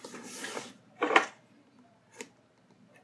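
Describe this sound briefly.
Cardboard shipping box being handled and its tape cut open with a small cutter.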